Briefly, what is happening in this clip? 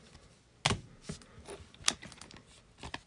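Trading cards being handled and slid into thin plastic penny sleeves: scattered crinkles, rustles and light clicks.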